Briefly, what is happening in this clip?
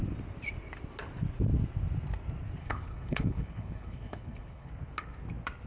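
Pickleball paddles hitting a hollow plastic ball in a rally: sharp pops at irregular intervals, some fainter ones from neighbouring courts.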